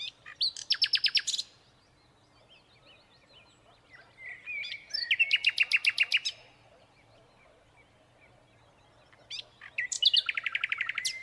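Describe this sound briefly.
A bird singing.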